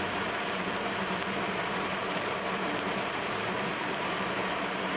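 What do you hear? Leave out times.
Stick-welding (shielded metal arc) arc burning steadily, with a continuous dense crackling and sizzling as the electrode is run along the joint.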